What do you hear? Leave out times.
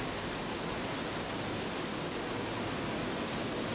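Coil car mat production line running: a steady, even machine noise from the extruder and line machinery, with a thin steady high whine.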